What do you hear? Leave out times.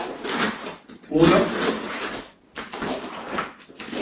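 Rustling and swishing of a karate gi in several short bursts as blocks and strikes are performed.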